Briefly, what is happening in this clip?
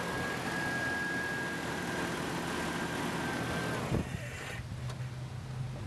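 1987 Nissan D21 pickup's four-cylinder engine running again on its new fuel pump, revved hard with a steady high whine over the engine noise.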